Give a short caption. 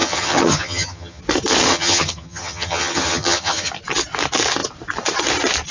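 Unfaced fiberglass insulation being torn and stuffed by hand into a gap: an irregular run of tearing and rustling sounds.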